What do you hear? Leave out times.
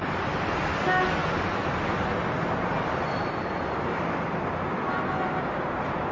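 Steady ambient traffic noise, with a couple of brief vehicle horn toots.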